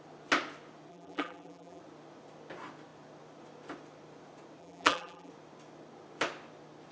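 Kitchen knife chopping vegetables on a cutting board: about eight sharp, unevenly spaced knocks, the loudest a little past halfway through.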